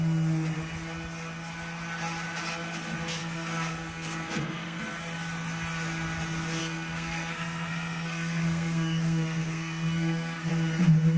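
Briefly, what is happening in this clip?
Cordless random orbital sander running steadily, its pad sanding rust off the metal base of an old wheel balancer: a constant motor hum with a grinding hiss, surging louder briefly several times.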